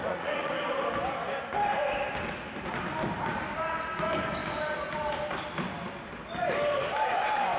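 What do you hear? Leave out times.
Basketball game play on an indoor court: the ball bouncing, sneakers squeaking on the floor, and players' voices, with two loud spells of shouting about a third and about half way through.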